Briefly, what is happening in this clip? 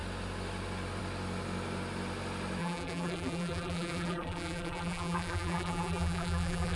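Seat Leon FR's engine running at a steady idle.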